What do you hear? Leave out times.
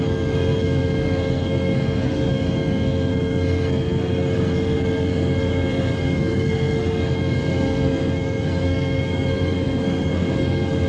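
Cabin noise inside a Boeing 717 in the climb: the steady drone of its rear-mounted Rolls-Royce BR715 turbofans, with a constant low hum and a few steady whining tones over airflow noise.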